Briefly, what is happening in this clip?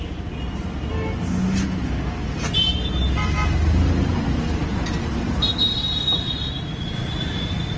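Road traffic running steadily.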